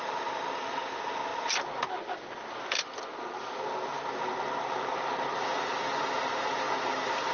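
Car engine started with the ignition key: a few sharp clicks and a short burst about two to three seconds in, then the engine idling steadily with a low hum.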